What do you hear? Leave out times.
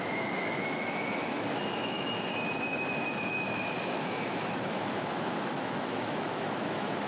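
Seibu Shinjuku Line limited express train pulling slowly into a stub-end terminus platform: a steady rumble of wheels and running gear.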